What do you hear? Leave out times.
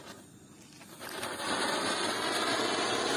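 Cone fountain firework: a few faint crackles while the fuse burns.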